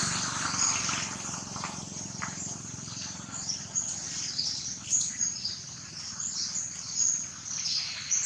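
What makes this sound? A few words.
bird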